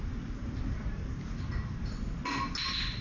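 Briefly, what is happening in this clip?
A steady low rumble.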